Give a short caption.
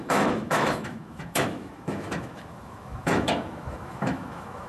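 Hammer blows on metal, a dozen or so irregular sharp strikes.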